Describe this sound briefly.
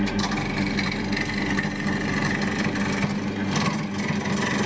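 Wood lathe spinning an ash bowl blank while a turning chisel shaves it down: a steady motor hum under the scraping hiss of the cut. After a quieter opening.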